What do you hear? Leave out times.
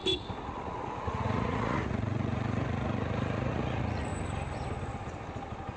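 Motorcycle engine running while riding along a road.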